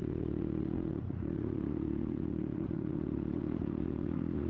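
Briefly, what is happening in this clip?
Dirt bike's single engine running through a loud exhaust while riding.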